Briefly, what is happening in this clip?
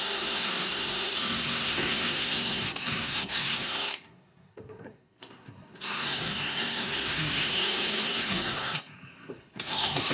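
DeWalt cordless drill boring holes through a wooden door via a metal drill-guide jig.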